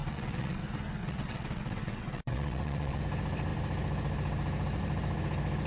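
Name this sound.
motor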